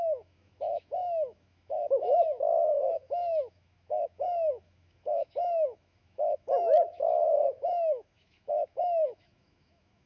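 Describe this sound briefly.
Spotted doves cooing in phrases of repeated coos.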